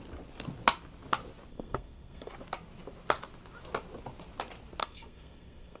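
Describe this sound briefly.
Scattered small clicks and scratches of an action figure's plastic packaging being handled and its twist ties undone.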